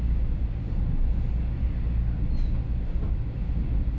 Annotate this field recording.
Inside the train, Ordinary EMU, Sony PCM D50 + Soundman OKM II